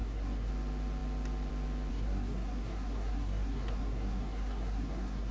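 Steady electrical hum and hiss from a recording microphone, with two faint computer-mouse clicks, about one and a half and three and a half seconds in.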